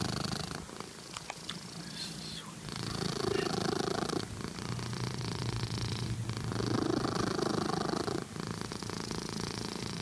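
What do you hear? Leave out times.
Calico cat purring.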